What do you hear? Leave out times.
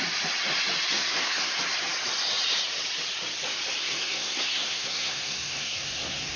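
Double-deck electric suburban train pulling away, its motors whining high and the sound fading.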